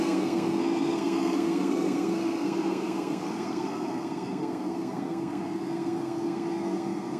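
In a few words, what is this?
truck engine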